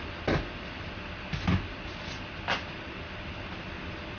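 A few short, sharp knocks and bumps as the sealed card pack in its paper envelope is handled against the tabletop. The two loudest come about half a second and about one and a half seconds in, with fainter ones near the end.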